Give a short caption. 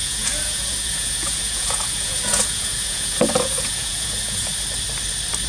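Steady background hiss.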